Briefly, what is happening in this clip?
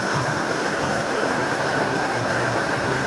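Mountain creek rushing over small rapids: a steady, even noise of running water, with a steady high tone underneath.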